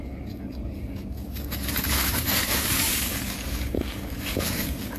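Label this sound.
footsteps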